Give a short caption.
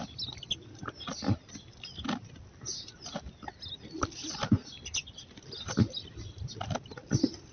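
A goat chewing close up: irregular crunches and clicks of its jaws and teeth.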